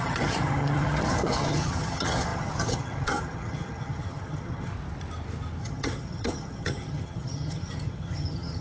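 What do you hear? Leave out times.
A metal spatula stirring diced vegetables in a steel wok.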